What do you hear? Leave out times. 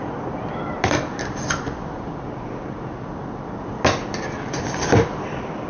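Cardboard flashcards being handled and swapped.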